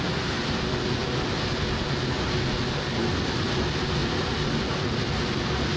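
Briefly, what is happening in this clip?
Twin jet engines of an F/A-18 fighter running at high power on an aircraft carrier's catapult.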